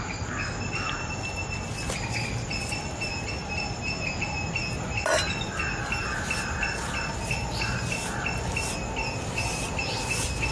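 Hand squishing and mixing a damp flour-and-spice paste in a stainless steel bowl. Steady insect chirping pulses throughout, and one sharp metallic clink comes about five seconds in.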